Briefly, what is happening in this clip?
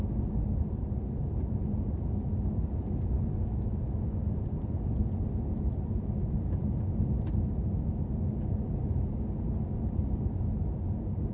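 A car driving along a paved road: steady tyre and engine rumble with a low, even hum throughout.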